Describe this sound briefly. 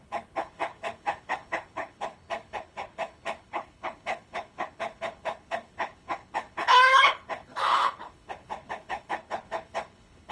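Chicken alarm calling.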